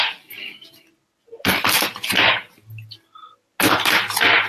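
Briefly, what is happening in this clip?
A deck of tarot cards shuffled by hand.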